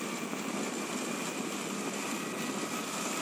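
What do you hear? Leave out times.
Wind rushing over the microphone and road noise from a moving vehicle, steady throughout.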